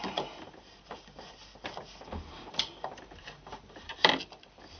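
Light clicks and knocks of hands handling a 3D-printed plastic holder against the printer's side panel, with one sharper knock about four seconds in.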